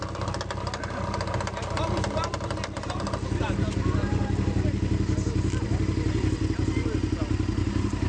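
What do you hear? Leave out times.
Adventure-touring motorcycle engine running steadily at idle.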